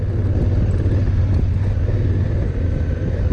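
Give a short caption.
Honda Africa Twin's parallel-twin engine running at a low, steady pace while riding a loose gravel track, with stones clattering under the tyres and against the bike.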